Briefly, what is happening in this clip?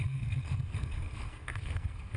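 Rigid inflatable boat under way: engine, hull on the water and wind make a steady low rumble, muffled inside a waterproof camera housing.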